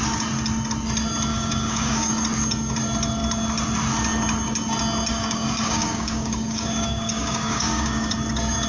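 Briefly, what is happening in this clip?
Antique French Succes wind-up alarm clock ticking steadily.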